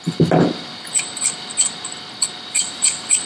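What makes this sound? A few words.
shaft nut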